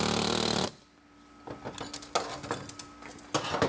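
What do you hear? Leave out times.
Pneumatic air hammer running in one loud continuous burst.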